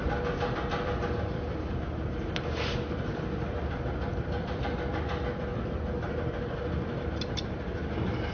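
A steady mechanical drone with a constant mid-pitched hum, from machinery running in the background. A few light clicks come about seven seconds in, as hands handle parts at the strut's bracket.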